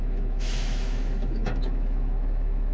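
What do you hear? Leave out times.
Mercedes-Benz Unimog U 1400's six-cylinder turbodiesel running steadily while the truck pushes snow with its front plow blade.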